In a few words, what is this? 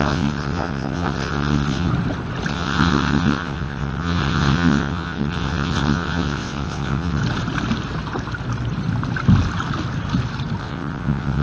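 pedal kayak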